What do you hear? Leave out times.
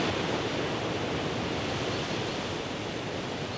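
Steady outdoor background noise.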